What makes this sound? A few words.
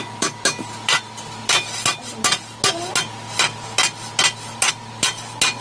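hammer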